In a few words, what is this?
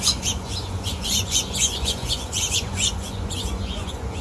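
house finch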